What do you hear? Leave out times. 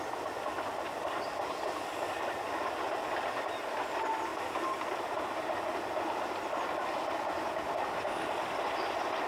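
A long train of narrow-gauge wagons rolling downhill, with a steady rattling clatter of wheels on the rails.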